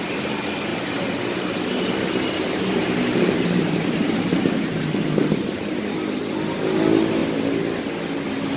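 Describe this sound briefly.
Road traffic on a city street: motorcycles and cars passing close by, their engines and tyres making a continuous noise.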